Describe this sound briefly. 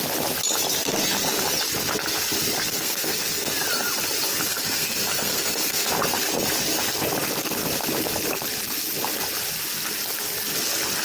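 A metal pot of soup at a rolling boil, bubbling steadily. A ladle stirs it and knocks against the pot a few times.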